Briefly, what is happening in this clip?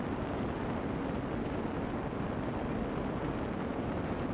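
A 2000 hp gas turbine in a racing jet boat running at speed. Its high whine slowly rises and falls with the throttle over a dense rush of water and wind.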